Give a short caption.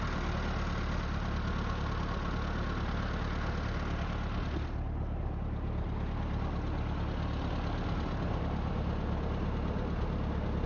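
Ford 8N tractor's four-cylinder gasoline engine running steadily while pulling a V-plow through the soil to cut a furrow.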